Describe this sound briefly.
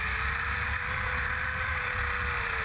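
Losi Mini-T electric RC truck heard on board: its motor and gears whine up and down in pitch as the throttle is worked, over a steady rumble of tyres on asphalt. There are a few sharp knocks along the way.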